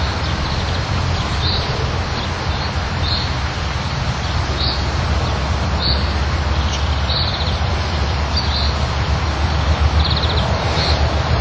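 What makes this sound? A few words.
bird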